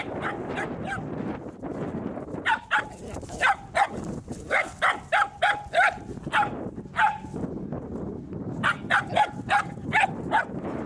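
Three-month-old puppy barking in quick runs of short, high barks, several a second, broken by brief pauses, over a steady background rumble.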